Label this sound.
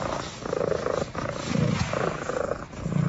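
cat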